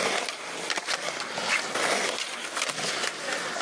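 Skateboard wheels rolling on concrete: a steady rumbling roll, broken by several sharp clacks of the board hitting the concrete.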